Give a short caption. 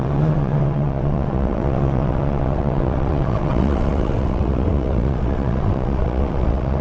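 A vehicle engine running steadily.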